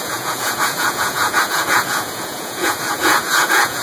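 Ballpoint pen scratching across paper in rapid, quick strokes, several a second, faint throughout, with the firmest strokes at the very start and about three seconds in.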